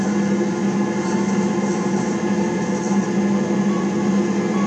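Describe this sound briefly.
Small metal lathe running under power: motor and spindle gearing give a steady hum with a whine.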